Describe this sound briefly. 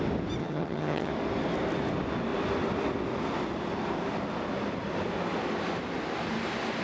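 Electric-locomotive-hauled passenger train rolling past at steady speed: a continuous rumble and rattle of coach wheels on the rails.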